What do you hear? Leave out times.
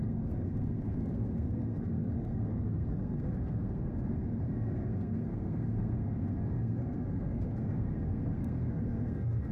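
Airbus A330 jet engines and wheels on the runway heard from inside the passenger cabin during the takeoff roll: a loud, steady rumble with a faint steady high whine above it.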